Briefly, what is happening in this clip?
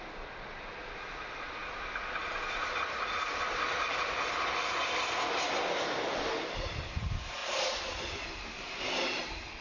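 Electric locomotive approaching and running past close by: a rushing rail noise that grows steadily louder, with wheels clattering over the rail joints as it passes.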